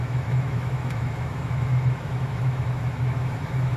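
Steady low mechanical hum of a running household appliance, with a faint click about a second in.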